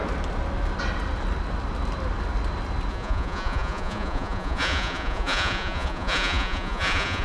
Weston Homes Reading Riverside Construction of 112 flats has been going on for a year. We as local residents over six years managed to get planning proposals overturned, but at the eleventh hour it went to central government and was approved. The lady inspector of development said that "it would have no effect on the local environment" Sony M10 with custom boundary array.